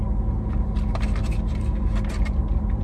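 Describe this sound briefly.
Steady low hum inside a parked car, with faint scattered clicks and rustles as hash browns are picked out of a cardboard container and eaten.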